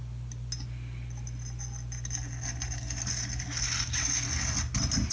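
AAC Element 2 suppressor tube sliding down over its stacked baffles, metal rubbing on metal: a faint scraping that builds through the middle with a few light clicks, then a short cluster of louder knocks near the end.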